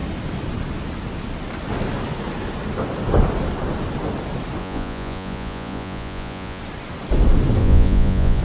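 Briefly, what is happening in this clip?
Steady rain with rumbles of thunder.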